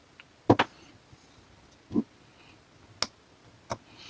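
A few faint, separate clicks and knocks of small metal tools and parts being set down and handled on a workbench. The loudest is a quick double knock about three-quarters of a second in.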